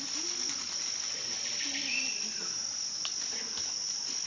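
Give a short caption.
Forest insects droning in one steady high-pitched whine.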